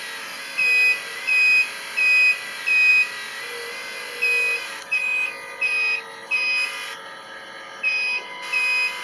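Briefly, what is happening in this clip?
Reversing-alarm beeps from a radio-controlled construction model's sound unit.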